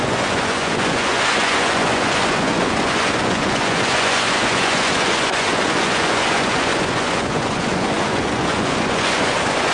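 Steady rush of freefall wind over the microphone of a skydiving camera.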